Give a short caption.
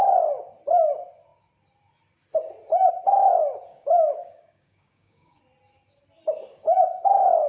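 Caged spotted dove cooing.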